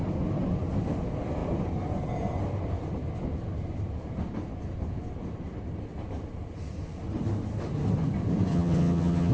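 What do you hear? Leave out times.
Running noise of a Hankyu commuter train heard from inside the car in a subway tunnel: a steady rumble of wheels on rail.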